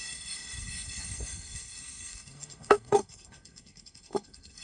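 A frying pan of whole spices being handled on a stone wood-fire hearth while they dry-roast. About three seconds in come two sharp knocks close together, then another about a second later, over a steady high hiss.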